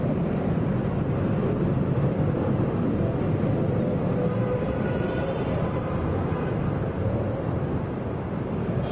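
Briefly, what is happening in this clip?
Philippine National Railways diesel locomotive running past on the rails, a steady heavy rumble of engine and wheels.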